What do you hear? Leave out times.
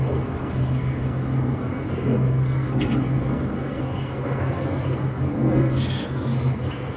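Low steady hum of an electric trolling motor holding the boat over a spawning bed, with a few faint bird chirps.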